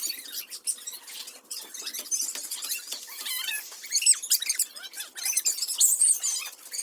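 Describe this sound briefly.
A large knife chopping into young green coconuts in sharp, irregular knocks. High-pitched chirping goes on throughout.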